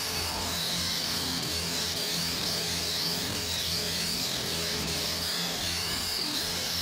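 Engines of several compact demolition-derby cars running together, loud and steady.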